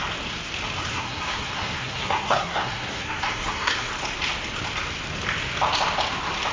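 Rain falling steadily on trees and leaves, a continuous hiss with scattered heavier drops.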